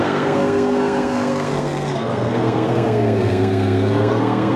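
Pickup truck engines running as the trucks drive past. The engine note holds steady, dips about three seconds in, then rises again.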